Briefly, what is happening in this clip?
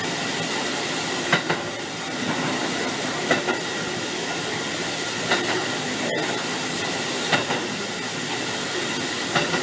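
Kotoden 1300-series electric train (ex-Keikyu 1000 series) running on jointed track, heard from inside the cab.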